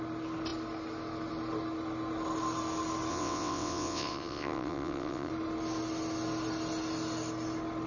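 Automatic wood lathe running: a steady motor hum with the hiss of the cutter and drill working small wooden discs. Three sharp clicks of the machine's parts, about half a second in and twice around the middle.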